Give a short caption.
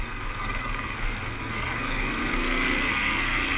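Suzuki DR-Z400S single-cylinder four-stroke engine running as the motorcycle is ridden, its pitch rising and falling a few times with the throttle.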